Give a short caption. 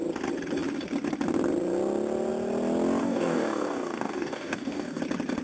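Can-Am Renegade 800-X ATV's V-twin engine through an AAEN Power-Pipe aftermarket exhaust, running steadily.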